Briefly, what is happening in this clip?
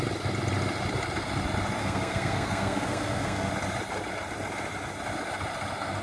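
Engines running steadily.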